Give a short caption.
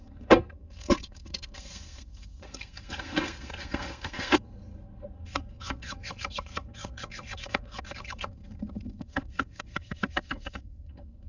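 Kitchen knife chopping and scraping on a wooden cutting board: separate sharp knocks in bursts, some as quick, even runs of cuts such as slicing garlic cloves.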